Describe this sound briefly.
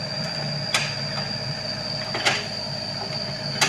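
Sany SY55C mini excavator's diesel engine running steadily while the bucket digs soil.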